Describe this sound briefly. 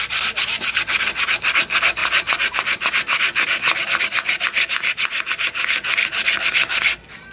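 Sandpaper rubbed by hand in quick back-and-forth strokes over a yellow Kranhoung wood knife handle.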